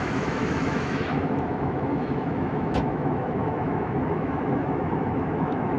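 Steady cabin noise of an airliner in flight, the even rush of engines and airflow heard from a window seat, with a single sharp click about two and a half seconds in.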